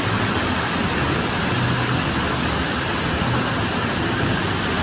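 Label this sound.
waterfall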